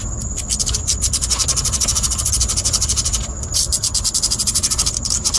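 Ratchet wrench clicking fast in repeated runs with short pauses between strokes, tightening the nuts on a pickup's driveshaft U-joint.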